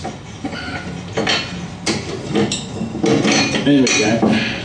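Metal parts of a ride-on mower's cutter deck clinking and scraping as the tension pulley and its bracket are handled and worked loose by hand, with a run of sharp clinks and knocks in the second half.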